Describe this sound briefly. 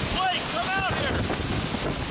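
Hurricane eyewall wind blasting the microphone along with heavy wind-driven rain: a loud, steady rush of noise.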